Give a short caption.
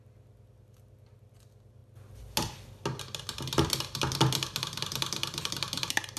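Small wire hand whisk beating eggs and milk in a plastic measuring cup.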